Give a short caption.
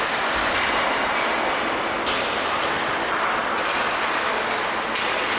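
Youth ice hockey game in play: a steady hiss of skate blades on the ice, with several sharp clacks of sticks, puck and boards scattered through it.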